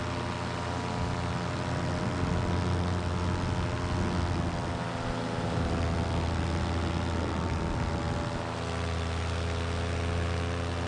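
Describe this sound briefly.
Paramotor's Vittorazi Moster 185 two-stroke engine and propeller running at steady cruise power in flight.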